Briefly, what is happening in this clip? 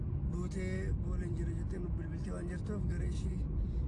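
A man talking inside a car, over the steady low rumble of the cabin.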